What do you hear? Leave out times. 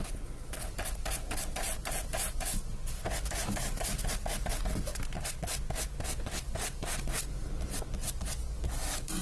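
Small paintbrush dabbing and stroking wet paint on paper, very close to the microphone.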